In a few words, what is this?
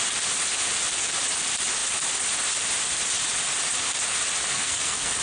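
rain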